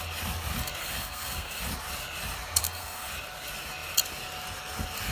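Crumby ladybug mini vacuum, a small battery-powered hand vacuum, running with a thin steady whine while its base is rubbed back and forth over couch upholstery. There are a few sharp clicks along the way.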